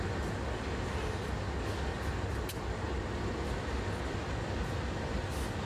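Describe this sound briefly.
Freight train of grain hopper wagons rolling past: a steady low rumble of wheels on rail, with a few sharp clicks scattered through it as the wheels run over rail joints and the junction's turnouts.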